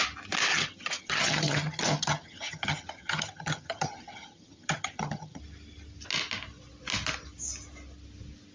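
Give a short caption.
Plastic toy building blocks and parts being handled.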